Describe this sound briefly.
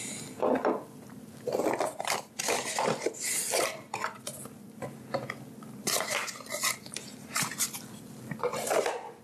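A cardboard trail-camera box being opened and unpacked by hand: scattered clicks, taps and rustles as flaps, inserts and the contents are pulled out and set down on a wooden table.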